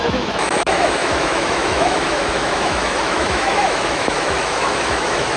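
Water of the Siruvani waterfall pouring down close to the microphone in a steady, dense rush, with a single sharp click about three and a half seconds in.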